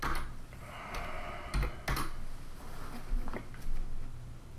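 A handful of separate keystrokes on a computer keyboard, irregularly spaced sharp clicks as a short command is typed and confirmed.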